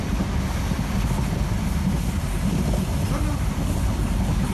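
High Speed Train (InterCity 125) running at speed, heard from inside a passenger coach: a steady low rumble of wheels on the track.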